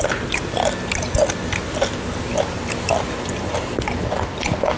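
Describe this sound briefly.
A man chewing fermented skate nose (hongeo-ko).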